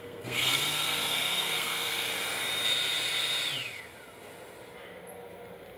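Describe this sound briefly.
Long Island Rail Road M7 railcar toilet flushing.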